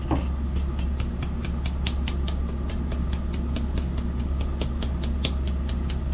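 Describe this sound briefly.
Ground urad dal flour being sifted through a hand sieve.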